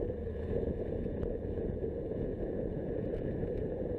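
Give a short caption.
Steady wind rumble and road noise on a bicycle-mounted action camera riding at speed.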